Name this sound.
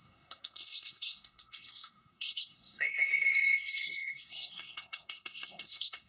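lovebird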